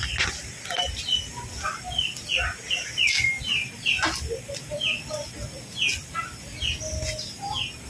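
Small birds chirping faintly in short, repeated notes, with a few sharp light clicks in the first few seconds.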